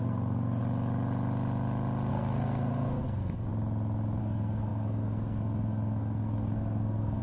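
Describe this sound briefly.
Harley-Davidson Road King's Twin Cam 88 V-twin running under way.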